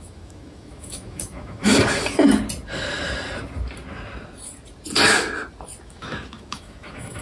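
A small Pomeranian puppy making two short breathy huffs, about one and a half seconds in and again about five seconds in. The first carries a brief low grunt that drops in pitch.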